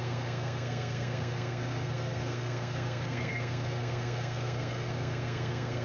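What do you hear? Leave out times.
Steady low hum of a kitchen exhaust fan over a stove where a dosa is cooking in an oiled pan.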